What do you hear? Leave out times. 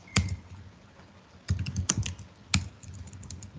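Computer keyboard typing: irregular clusters of quick keystrokes with short pauses between them.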